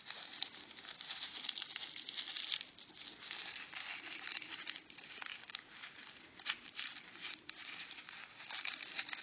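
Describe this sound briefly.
Cigarette rolling paper crinkling and rustling as it is rolled between the fingers around loose dried tobacco, with a few soft knocks.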